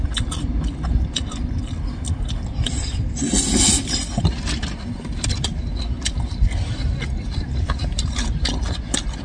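Close-up eating noises: chewing on tangsuyuk (Korean sweet-and-sour fried pork), with scattered small clicks and scrapes of chopsticks and plastic takeout containers, over a steady low hum. A brief louder rustle comes about three and a half seconds in.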